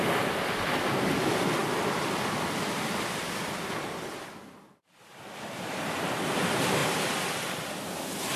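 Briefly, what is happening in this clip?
Ocean surf: waves breaking and washing up a beach.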